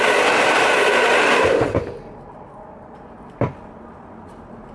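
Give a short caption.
Hand-held hair dryer running with a steady whir, in two spells.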